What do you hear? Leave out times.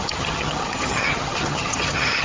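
Kitten biting and gnawing on a wooden pencil: quiet, irregular clicks and scratches of teeth on wood.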